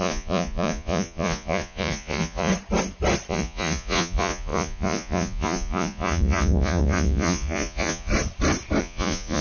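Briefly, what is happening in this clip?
LMS Jubilee class three-cylinder 4-6-0 steam locomotive 45596 Bahamas working hard with a train of coaches.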